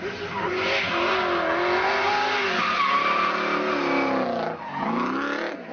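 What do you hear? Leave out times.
Drift cars running at high revs while sliding, the engine pitch rising and falling with the throttle over a steady screech of spinning tyres.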